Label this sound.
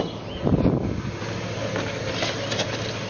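scrap metal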